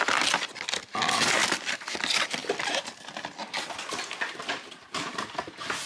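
Crinkling and rustling of trading-card packaging being handled, plastic wrap and cardboard of a Pokémon Urshifu V box, in irregular bursts that die down near the end.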